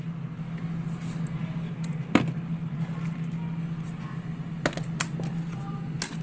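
Hard plastic food storage containers knocking and clacking as they are handled and shifted on refrigerator shelves, in a handful of separate knocks with the sharpest cluster near the end. A steady low hum runs underneath.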